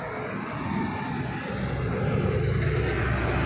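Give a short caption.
A motor vehicle's engine drawing closer, growing steadily louder.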